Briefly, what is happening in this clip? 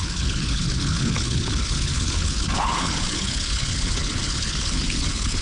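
Outdoor ambience.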